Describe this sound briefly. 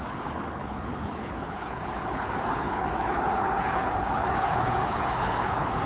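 Distant vehicle traffic noise.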